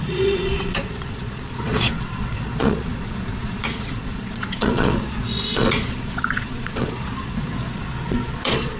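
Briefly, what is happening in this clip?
A metal spoon clinking and scraping against a metal pan in irregular knocks while ladling warm sugar syrup over a fried pastry, with the syrup pouring back into the pan.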